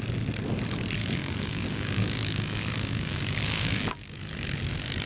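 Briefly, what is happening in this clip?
Yamaha Ténéré adventure motorcycle engines running and revving as the bikes ride through sand, with an even rushing noise over them.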